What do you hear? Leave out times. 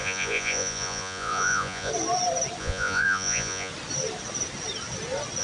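Wild birds singing around the nest.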